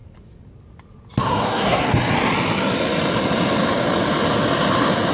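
Handheld gas torch lit with a sharp click about one and a half seconds in, then its flame burning with a steady, even hiss while it heats a screwdriver tip red-hot.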